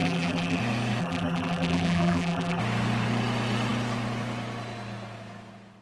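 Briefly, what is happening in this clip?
Lamborghini Aventador SV V12 engines running at low revs in slow traffic.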